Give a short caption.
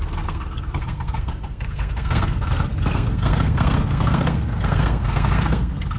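1970 Ford F250's engine running under load as the old truck drives over rough ground, rising and falling with the throttle, with the cab rattling over the bumps.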